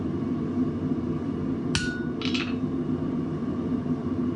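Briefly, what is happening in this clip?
Hammer driving a hot-cut slitting chisel through red-hot bar stock on the anvil to slit a hole.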